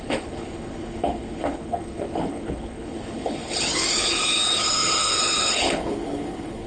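A few clicks and knocks as a cordless drill is handled and set in place, then the drill's motor spins up with a quickly rising whine, runs steadily for about two seconds and stops abruptly.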